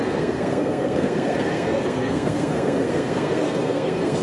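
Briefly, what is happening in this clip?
Freight train of empty stake flat wagons rolling past: a steady, continuous rumble of wagon wheels on the rails, with a faint high-pitched wheel squeal.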